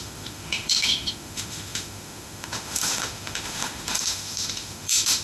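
Clear plastic packaging crinkling and small sharp clicks as Christmas ball ornaments are handled and pulled out of their plastic tray, in scattered bursts with the sharpest clicks about five seconds in.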